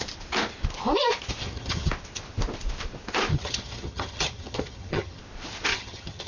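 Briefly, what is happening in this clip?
Toys being gathered off a rug and dropped into a storage bin: a string of irregular light knocks and clacks.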